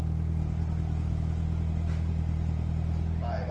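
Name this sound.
engine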